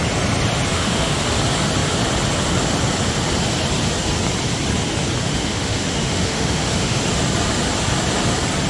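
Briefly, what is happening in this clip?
Steady roar of a river in flood, fast muddy water rushing below, mixed with heavy rain.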